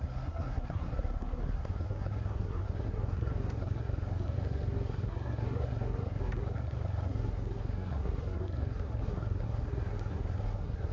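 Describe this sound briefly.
ATV engine running steadily as it rides along a dirt trail, a loud, even low drone that barely changes in pitch.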